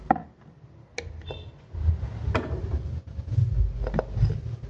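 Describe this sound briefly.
A nonstick frying pan knocking and clattering on the grate of a gas stove, several separate knocks, as it is set down and swirled with thin crepe batter.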